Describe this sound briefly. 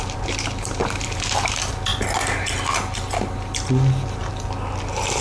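Close-miked eating sounds: quiet chewing and small wet mouth clicks as soft, spoonable cheesecake dessert is eaten, with light clicks of a spoon and sips from a plastic cup.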